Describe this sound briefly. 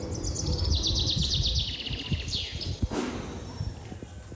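A songbird singing: a run of quick downward-sliding chirps.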